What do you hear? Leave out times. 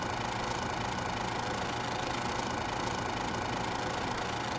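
Steady, faint hum and hiss that does not change.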